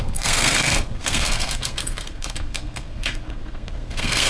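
Silver Reed LK 150 knitting machine carriage pushed across the needle bed to knit a row, with a run of sharp clicks and rattles as the needles pass through the carriage. A sliding hiss starts again near the end.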